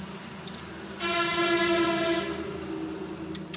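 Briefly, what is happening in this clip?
A few sharp metallic clicks of a long wrench working the cylinder head bolts.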